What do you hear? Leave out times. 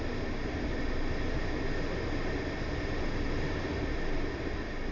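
Honda Civic 1.8 VTi with a B18C4 engine lapping a race circuit, heard from a camera mounted outside on the car's flank: engine, tyre and wind noise at a steady level.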